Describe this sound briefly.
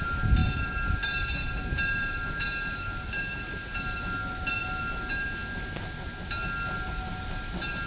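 Small steam locomotive rolling slowly up the track.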